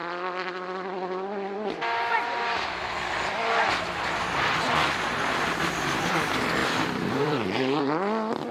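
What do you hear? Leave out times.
Rally cars passing one after another at full throttle on a loose gravel stage, engines revving hard and rising and falling through gear changes, with tyre and gravel noise underneath.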